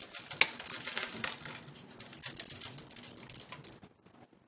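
Seasoning shaken from a shaker bottle, its grains pattering onto chicken pieces on aluminium foil with a crinkly hiss and scattered ticks; the shaking stops near the end.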